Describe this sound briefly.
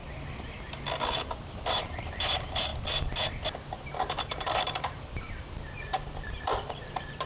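Hand ratchet with an extension and 10mm socket clicking in runs of quick, even clicks as it turns bolts on top of the Honda CR-V's engine.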